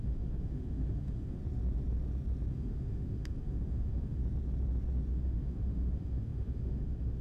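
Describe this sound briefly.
Steady low rumble of a jet airliner's engines and airflow heard inside the passenger cabin in flight.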